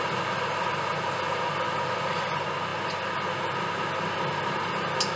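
Steady hum and hiss from the stovetop, where a steel pot of octopus is boiling in its own juice and wine, with a short click about five seconds in.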